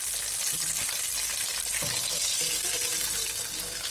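Hot oil sizzling and crackling in a frying pan around pieces of fried gray snapper as they are lifted out on a spatula; the sizzle eases a little toward the end.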